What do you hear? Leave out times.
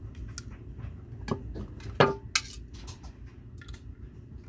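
A small screwdriver clicking and scraping as it backs screws out of a hard plastic diecast display base.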